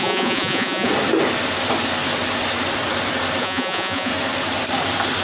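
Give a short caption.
Sliced eggplant sizzling as it is stir-fried in a pot.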